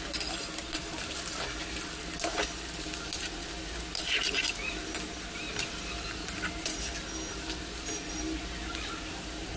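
Onion pakoras deep-frying in hot oil in a kadai: a steady sizzle with scattered sharp crackles and clicks, as a spatula stirs and taps the pan now and then.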